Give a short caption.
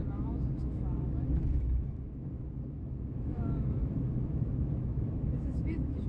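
Steady road and engine rumble inside the cab of a moving camper van.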